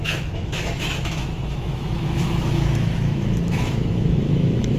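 Steady low hum of a motor vehicle's engine running, with a few short sharp knocks, growing slightly louder toward the end.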